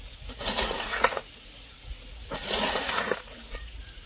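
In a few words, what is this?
shovel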